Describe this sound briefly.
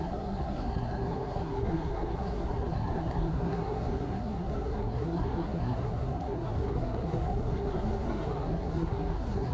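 Steady running noise of a passenger train heard from inside the carriage at speed: a continuous low rumble of wheels on rail that holds even throughout.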